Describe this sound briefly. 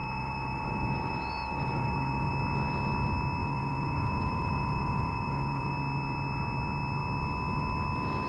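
RC airplane's motor and propeller picked up by a camera mounted on the plane.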